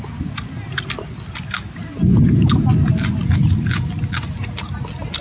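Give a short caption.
A person chewing cooked fish, with many sharp crackling clicks as the crisp skin and bones are bitten and picked apart.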